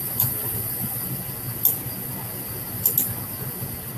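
A few small, sharp clicks over quiet room tone: one under half a second in, one near the middle, and a quick pair about three seconds in.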